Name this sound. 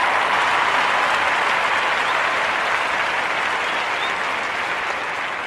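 crowd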